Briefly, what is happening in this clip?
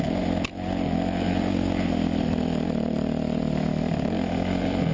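Off-road dirt bike engine ridden hard, heard close from the rider's own bike: the revs rise and fall continuously with the throttle.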